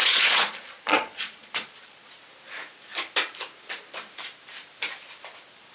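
A deck of tarot cards shuffled by hand: a dense, fast rush of card flicks in the first half-second, then scattered light clicks and taps as the cards are handled.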